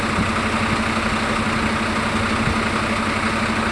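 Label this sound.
fire engine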